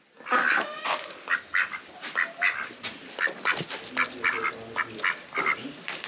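Mallard-type domestic ducks quacking, short quacks repeated about two or three times a second, starting about half a second in.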